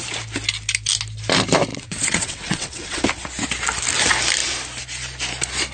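Utility knife slitting packing tape on a cardboard box, then the cardboard flaps being pulled open and handled, a run of sharp scrapes, tearing and taps over a steady low hum.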